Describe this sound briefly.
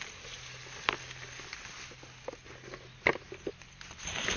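Dry leaves and grass stems rustling and crackling as someone pushes through a bamboo thicket, with a few scattered snaps of twigs or stems.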